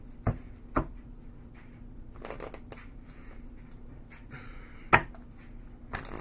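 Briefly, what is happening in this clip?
A deck of tarot cards being shuffled by hand: scattered soft ticks and taps of cards knocking together.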